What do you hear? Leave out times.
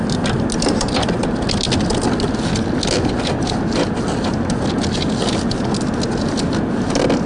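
A wiring harness and its plastic connectors being handled and pushed down into place in an engine bay: scattered light clicks, taps and rustles of wire and plastic.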